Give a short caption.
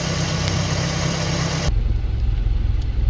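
Vehicle engine idling with a steady low hum.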